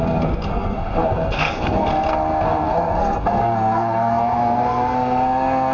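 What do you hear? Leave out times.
A BMW M3 rally car's engine pulling hard under load, heard from inside the cabin.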